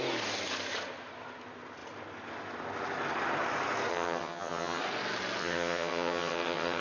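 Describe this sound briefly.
Drag race cars' engines revving hard at the starting line and accelerating down the strip, the pitch climbing as they pull, heard in several short cuts.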